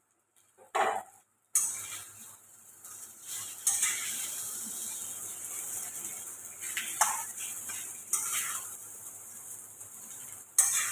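Chow mein noodles sizzling in hot oil in a wok as a metal spatula scrapes and clinks against the pan, stirring and tossing them. The sizzle starts about one and a half seconds in, just after a single knock, and the spatula strikes recur every few seconds, with the sharpest near the end.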